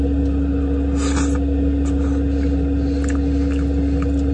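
Steady mechanical hum with a constant low tone, under a few faint small clicks from eating with a fork.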